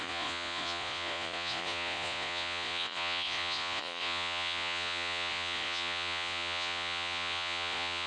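Star-shaped potato fries deep-frying in hot oil in a metal wok: a steady sizzle of bubbling oil. A few sharp clicks come between about three and four seconds in, as the spatula knocks against the wok while stirring.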